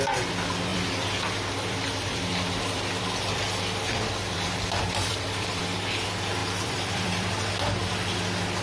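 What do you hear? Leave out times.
A metal ladle clinks against a large steel serving pan and clay bowls while siri paye broth is dished out. Several sharp, separate clinks sound over a steady low hum.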